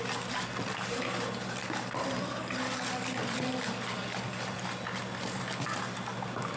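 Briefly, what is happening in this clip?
Wooden spoon stirring a mixture of powdered soap, baking soda and warm water in a plastic tub to dissolve it, with faint, irregular taps and scrapes of the spoon against the plastic.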